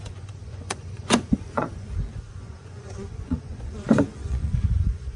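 Honeybees buzzing from an opened Langstroth hive, with several sharp wooden knocks and cracks as the inner cover is lifted off.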